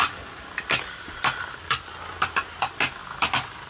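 Two spinning Beyblade Burst tops clashing in a plastic Beystadium: about a dozen sharp plastic clacks at irregular intervals as they knock together.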